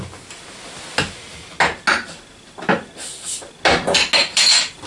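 Clinks and knocks of a 500 ml glass beer bottle being handled, then a quick cluster of sharp clicks about four seconds in as the crown cap is prised off with a bottle opener, with a short hiss of escaping gas.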